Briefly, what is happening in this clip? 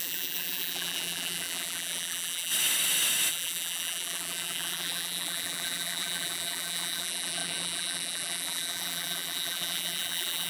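Ultrasonic CNC spindle cutting quartz crystal: a steady machine whine made of several high tones.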